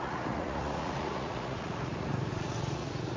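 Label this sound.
vehicle engine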